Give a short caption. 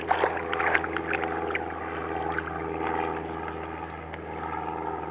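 Steady drone of an airplane's engine, with light splashes of a toddler's feet wading in shallow water.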